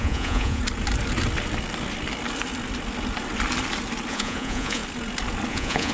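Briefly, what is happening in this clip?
Electric mountain bike riding fast down dusty dirt singletrack: tyres crunching over dirt and leaf litter, with repeated knocks and rattles of the bike over bumps.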